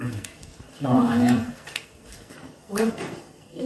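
People talking in short phrases, with a few light clicks between them.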